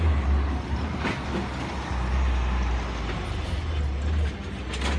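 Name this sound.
garbage truck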